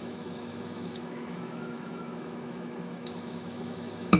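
Steady low room hum with a single sharp click about four seconds in, while oil is poured onto flour in a bowl. The pour itself makes little sound.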